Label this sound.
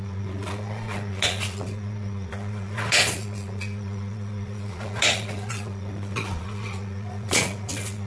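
steel plate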